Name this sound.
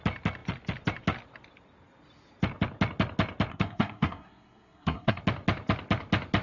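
door knocking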